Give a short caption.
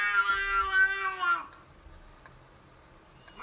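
Domestic cat yowling in long, drawn-out meows that sound like "whyyy".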